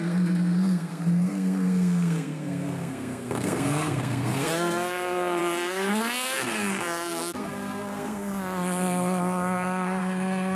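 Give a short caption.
Rally cars at full throttle on an asphalt stage, the engine pitch climbing and dropping sharply again and again through gear changes.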